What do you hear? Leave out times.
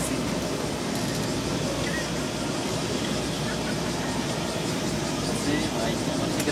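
Steady outdoor hiss with an indistinct murmur of people's voices.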